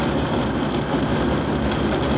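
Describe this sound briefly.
Steady road and engine noise inside a truck's cab cruising on a highway at about 35 mph: tyre hiss over a constant low engine hum.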